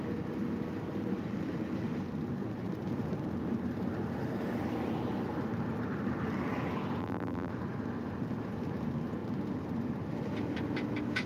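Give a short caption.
Steady road and engine noise inside a vehicle moving at highway speed.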